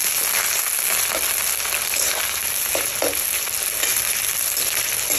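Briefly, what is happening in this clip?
Sliced onions sizzling as they fry in hot oil with a bay leaf, a steady hiss with a few short knocks of stirring.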